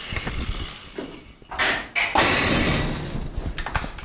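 Sheet-metal rocker panel being forced up by hand into line with the door after a relief cut along its seam: thumps and flexing steel, the loudest a sudden thud about two seconds in that rings on for about a second.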